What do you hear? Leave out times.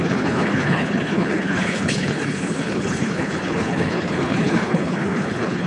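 Freight cars of a mixed freight train rolling past over a grade crossing: a steady rumble of wheels on rail with scattered clanks and clicks.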